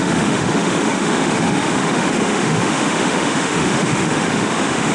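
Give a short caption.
Ocean surf washing steadily.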